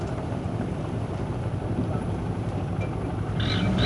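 Daihatsu Gran Max pickup's engine running as the loaded truck works through a muddy rut, getting louder with rising revs from about three seconds in. A few short high-pitched tones sound near the end.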